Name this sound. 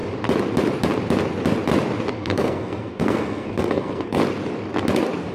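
fireworks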